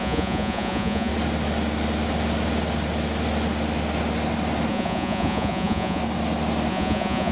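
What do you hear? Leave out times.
Cessna 150H's four-cylinder Continental O-200 engine and propeller running steadily in flight, heard as a constant low drone from inside the small cabin.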